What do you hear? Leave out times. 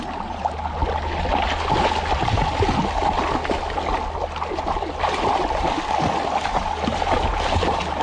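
Shallow river water running and gurgling over rocks, with irregular splashing from a dog and a person wading through it.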